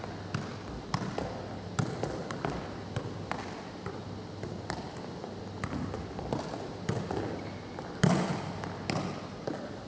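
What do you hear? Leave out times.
A football being juggled: irregular dull taps as feet, knees and head strike the ball.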